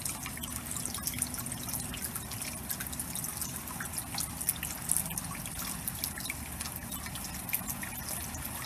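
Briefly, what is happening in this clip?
Rainwater dripping and trickling: a dense, steady patter of drops over running water.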